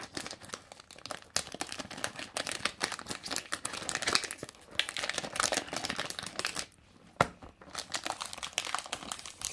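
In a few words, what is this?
packaging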